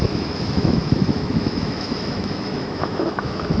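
Wind buffeting a camcorder's built-in microphone high up on an exposed chimney, an irregular low rumble.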